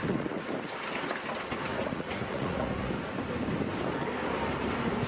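Open-sided safari truck driving along a rough track: engine and road noise, with wind buffeting the microphone.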